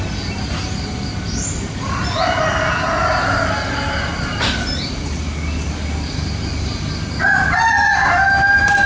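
Rooster crowing twice: a quieter crow about two seconds in, then a louder one near the end that drops in pitch as it finishes.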